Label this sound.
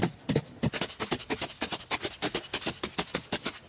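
digging tool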